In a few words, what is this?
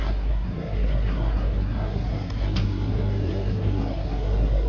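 engine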